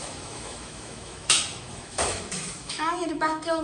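A low rustle, then two sharp knocks about two-thirds of a second apart, then a child's voice exclaiming near the end.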